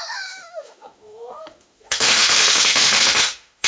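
A string of firecrackers going off in a dense, rapid crackle of pops for about a second and a half, followed by one more short burst just before the end.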